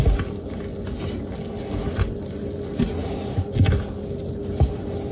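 Wooden spoon stirring flour and buttermilk in a ceramic bowl, with soft, irregular knocks of the spoon against the bowl.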